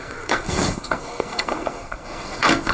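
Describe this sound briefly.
New plastic toilet seat being handled and fitted onto a porcelain toilet bowl.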